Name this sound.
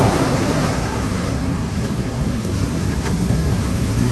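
ocean surf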